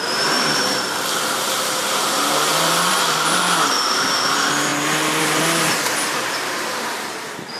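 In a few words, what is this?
off-road vehicle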